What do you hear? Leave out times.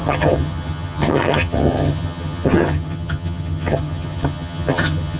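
Close-miked chewing and mouth smacks, a string of short wet clicks over a low steady hum.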